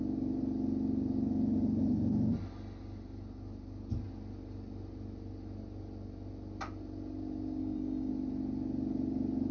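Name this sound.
machine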